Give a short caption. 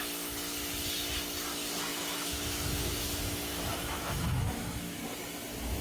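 Electric pressure washer running: a steady motor hum under the hiss of the water jet spraying the tractor's engine and frame.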